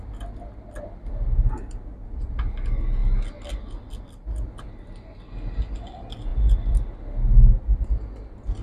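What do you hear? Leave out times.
Light clicks and ticks of small parts and tools being handled inside an open MacBook Pro A1990 during disassembly.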